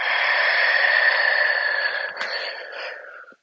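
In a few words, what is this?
breathing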